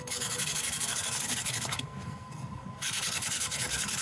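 Felt-tip marker scribbling on a cardboard toilet paper roll: quick back-and-forth scratchy strokes, loud against the cardboard, stopping for about a second halfway and then starting again.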